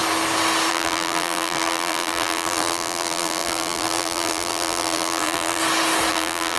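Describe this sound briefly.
Electric food processor motor running steadily, its blade spinning garlic while oil is drizzled in slowly to emulsify it into toum garlic sauce.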